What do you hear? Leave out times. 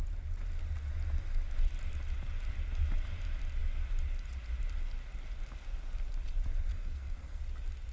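Wind buffeting a moving camera's microphone during a downhill ski run: a steady low rumble that flutters in level. Over it.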